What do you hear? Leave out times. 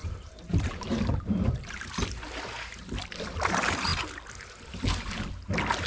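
Water splashing and trickling as a small boat is rowed along, with irregular low rumbling bumps on the microphone.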